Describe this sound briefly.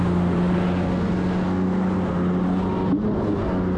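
Jet ski engine running under way.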